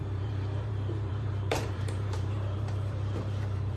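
A steady low mechanical hum, with one sharp knock about one and a half seconds in and a few faint clicks as a phone is handled and set down among plastic containers.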